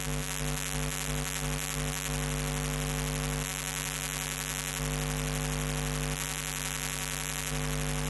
Soundscapes > Other
Light Pattern
Infra red recording of lights, recorded on zoom h2n.